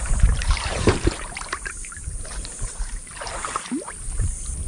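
River water splashing and sloshing irregularly, with low bumps and short knocks, as someone wades in a shallow river.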